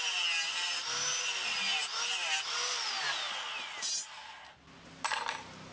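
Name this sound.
angle grinder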